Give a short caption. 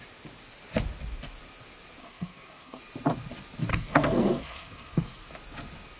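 Steady high-pitched insect chorus, with a few short bursts of tool noise on top.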